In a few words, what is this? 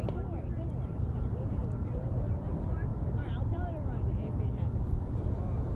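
voices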